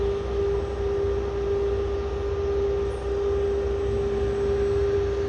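A steady electrical hum: one constant mid-pitched tone with fainter higher tones, over a low rumble and even hiss.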